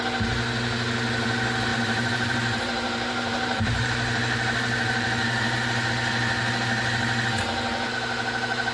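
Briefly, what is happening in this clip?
Several sharp knocks and clicks.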